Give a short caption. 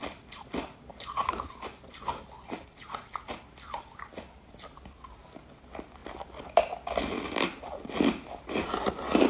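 Close-up biting and chewing of ice chunks coated in buckwheat powder: irregular cracking crunches as the ice breaks between the teeth.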